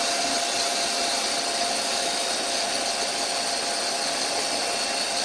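CNC lathe spindle running while a turret tool, fed by the manual handwheel, cuts the spinning workpiece to touch off for tool offset setting. It makes a steady hiss with a faint steady whine.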